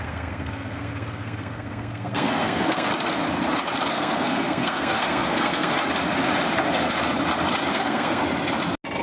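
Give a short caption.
Backhoe loader diesel engines running while the machines dig and load. The sound cuts abruptly a few times.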